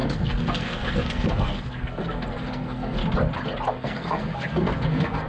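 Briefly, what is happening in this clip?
Water lapping and splashing against a small boat's hull in irregular little slaps, over a steady low hum.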